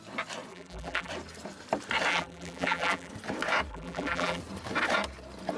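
Kitchen knife slicing green onion on a wooden cutting board: a steady run of short, crisp cuts with the blade tapping the board, about one every two-thirds of a second.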